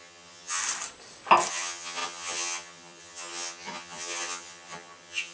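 A person tasting white wine, slurping it and drawing air through it in the mouth: a hissing slurp about half a second in, then several shorter slurping, swishing sounds as the wine is worked around the mouth. A light tick near the end.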